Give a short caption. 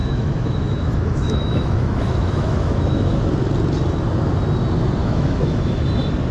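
Steady road traffic with a low engine rumble, as from motorbikes running on a street.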